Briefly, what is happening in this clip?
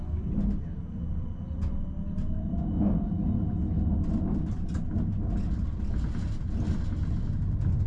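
Amsterdam tram running on its rails.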